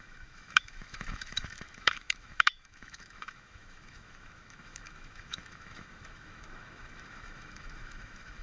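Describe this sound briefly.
Mountain bike rolling down a rough dirt singletrack: a steady rumble and rattle from the tyres and bike over the trail, with wind on the microphone.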